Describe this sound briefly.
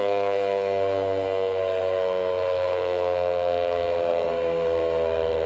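ASC T-128 eight-port mechanical tornado siren winding down after shutoff, its tone falling slowly and fading over nearly half a minute.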